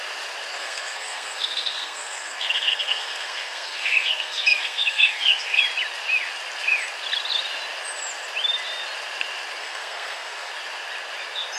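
Small birds chirping and singing over a steady outdoor hiss, with a busy run of quick chirps and trills about three and a half to six and a half seconds in.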